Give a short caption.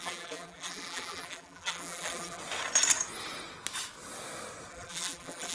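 Adjustable cup of a cup-and-cone bicycle bottom bracket being unscrewed by hand from the frame's shell: quiet metal rubbing and scraping of the threads.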